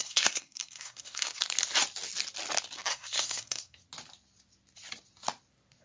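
Foil booster pack wrapper being torn open and crinkled by hand, a dense crackle for about four seconds, then a few light ticks of handling as the cards come out.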